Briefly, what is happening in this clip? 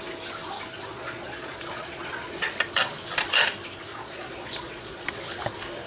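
A metal fork clinks against a ceramic dinner plate during a meal: a few single clicks.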